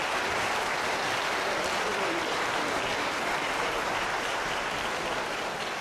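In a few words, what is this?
applause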